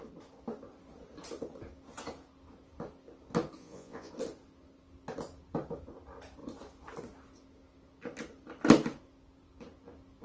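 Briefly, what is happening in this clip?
Hand screwdriver driving a bolt that holds the HID ballast to a plastic headlight housing: a run of irregular scratchy clicks and creaks as the screw turns and the housing shifts.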